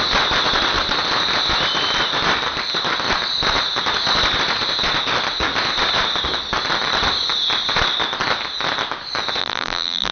Matsu Pilgrimage Procession, Crowded crowd, Fireworks and firecrackers sound
Miaoli County, Tongxiao Township, 9 March 2017, 12:50